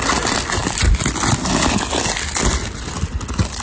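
Plastic shrink wrap crinkling and tearing as it is handled and peeled from a CD case, with a soft low bump about a second in.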